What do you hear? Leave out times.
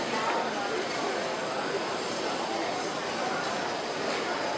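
Wood lathe spinning a large bowl blank while a gouge cuts into it, peeling off continuous ribbons of shavings: a steady dry cutting noise over the lathe's running, with people talking in the background.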